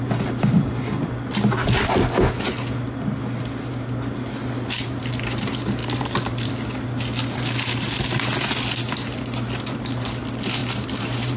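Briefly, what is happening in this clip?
Foil-faced bubble-wrap insulation crinkling and rubbing faintly, on and off, as hands press a wrapped battery down into a snug plastic battery box.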